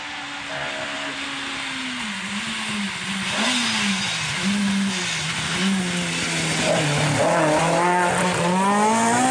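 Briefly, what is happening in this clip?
Rally car approaching at speed on a wet stage road.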